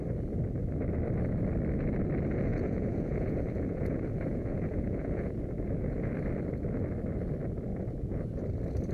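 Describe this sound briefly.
Wind buffeting the microphone of a moving camera: a loud, steady low rumble with no pitched engine tone.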